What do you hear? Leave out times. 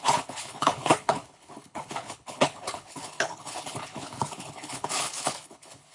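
A cardboard shipping box being handled and opened by hand: a busy run of knocks, scrapes and rustles as the box is turned and its flaps are pulled open.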